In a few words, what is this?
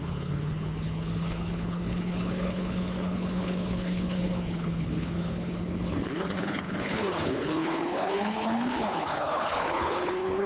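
race car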